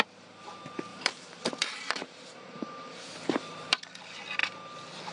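Hockey stick clacking and scraping on asphalt as the ball is handled and shot: a dozen or so sharp, irregular knocks with scrapes between them.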